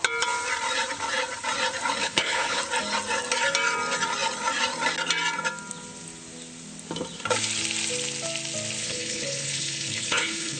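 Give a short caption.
Minced garlic sizzling in hot oil in a metal pot, with a ladle clinking and scraping against the pot.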